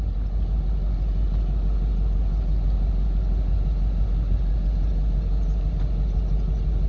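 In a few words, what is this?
engine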